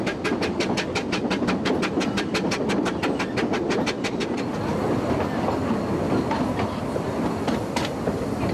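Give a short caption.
2 ft narrow-gauge steam train running, heard from inside an open-sided carriage.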